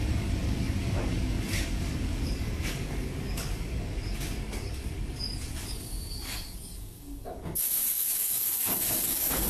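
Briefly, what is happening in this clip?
ET2M electric train slowing into a station: a steady low running rumble with scattered clicks fades as it comes to a stop.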